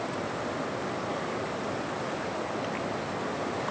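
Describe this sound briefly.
Fast-flowing stream water rushing over rocks and around tree roots: a steady rush, with a few brief brighter splashes now and then.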